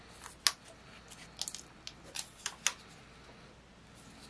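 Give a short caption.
Paper collage pieces and a tea-bag wrapper being handled and pressed onto a journal page.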